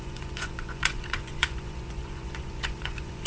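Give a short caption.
Plastic parts of a Transformers Titans Return Overlord figure clicking and snapping as they are rotated and folded by hand: several irregular sharp clicks, over a steady low electrical hum.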